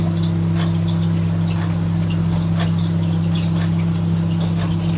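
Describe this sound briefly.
Aquarium equipment running: a steady low electrical hum with faint, irregular water drips and small bubbles breaking at the surface.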